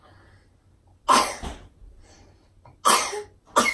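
A young child coughing: one cough about a second in, then two more close together near the end.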